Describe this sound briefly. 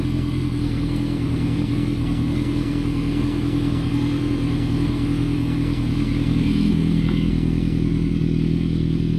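Kawasaki Z900's inline-four engine idling steadily through an SC Project slip-on exhaust.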